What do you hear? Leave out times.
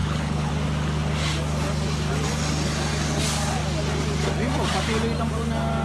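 A steady low engine hum, like a vehicle idling, runs throughout, with indistinct voices of people talking over it.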